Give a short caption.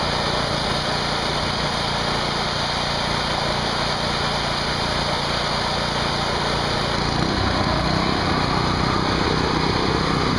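Small engine of a 2500 psi pressure washer running steadily, with the hiss of the high-pressure water jet spraying onto the turbine disc.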